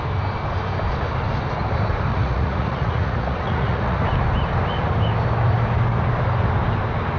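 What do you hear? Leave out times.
Steady wind noise on the microphone.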